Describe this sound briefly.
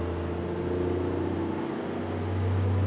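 Diesel engine of a long-hood semi truck pulling a trailer slowly past at low speed.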